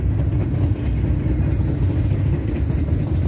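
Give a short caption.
Freight train cars rolling past: a steady rumble of wheels on rail, with frequent clicks as the wheels cross rail joints.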